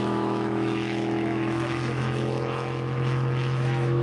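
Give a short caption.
Sprint jet boat's racing engine at high revs during a timed run, its pitch rising and falling over and over with the throttle through the turns.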